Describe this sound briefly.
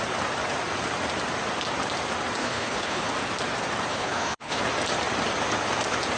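Steady heavy rainfall, a dense even hiss with scattered sharp drop ticks.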